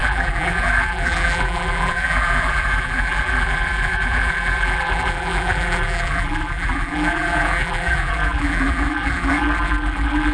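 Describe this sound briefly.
Snowmobile engine running hard at high revs, its pitch dipping and climbing again several times as the throttle eases and opens, over a steady low rumble.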